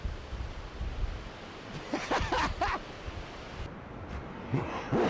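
Rushing mountain stream beside the trail, a steady noise of running water, with short bits of voices in the middle and near the end.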